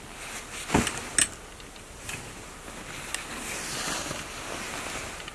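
Satin sukajan jackets on a rack rustling as they are pushed aside by hand, with two sharp clicks close together about a second in.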